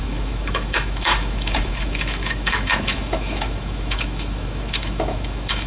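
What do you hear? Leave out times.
Sparse small clicks and taps at uneven intervals: a screwdriver working out the screws of a laptop's cooling-system heatsink, and the tiny screws set down on a work mat.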